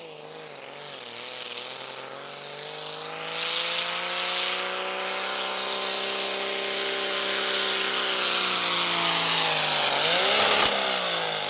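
Turbocharged engine of a Minneapolis-Moline pulling tractor working hard under load as it drags a weight-transfer sled, its pitch climbing slowly. About ten and a half seconds in there is a sharp crack, after which the engine note falls away.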